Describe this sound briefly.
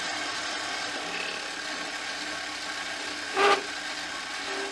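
Mini lathe running steadily, its motor and gear train whining as a carbide insert turns a 42CrMo4 steel shaft. There is a short pause with a few faint ticks.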